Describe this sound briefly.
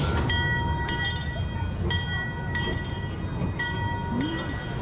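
Train rolling along the track.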